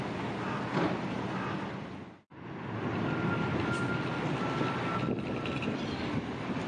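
Car ferry's engines running at the berth: a steady low rumble mixed with wind noise on the microphone. The sound cuts out for an instant about two seconds in, and a faint thin tone comes and goes after it.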